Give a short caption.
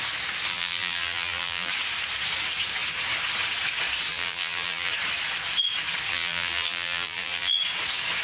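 Ground-beef meatballs sizzling steadily in a stainless steel skillet as they brown on the outside.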